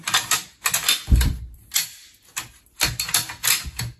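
Bolt of a bolt-action rifle being slid into the action and worked: runs of sharp metallic clicks in several clusters, with one heavier clunk about one and a half seconds in. It is being checked for smooth function after assembly.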